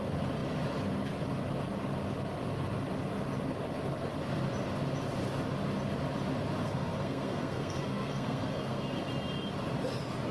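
Ring-shaped vadas (medu vada) deep-frying in a wide iron kadai of hot oil: a steady, even sizzle over a constant low rumble.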